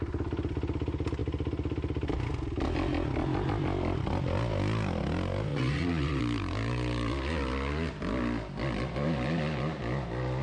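KTM 250 XC-W two-stroke enduro motorcycle engine running steadily with an even pulse, then revving up and down repeatedly from about two and a half seconds in.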